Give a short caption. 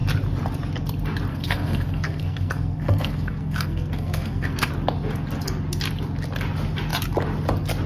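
Hands kneading and stretching a large wad of wet slime mixed with glitter and plastic charms: squelching with many small, irregular crackling clicks.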